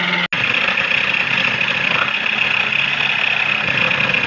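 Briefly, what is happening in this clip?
Small lathe spindle motor whining steadily while a cutting tool turns down the shank of a hex bit held in its drill chuck, with irregular scraping from the cut.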